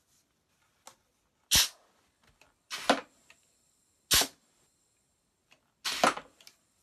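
Pneumatic bath bomb press cycling on a large round mold: two sharp metallic knocks alternate with two short blasts of air hiss as the valve lever is worked and the piston drives down and returns.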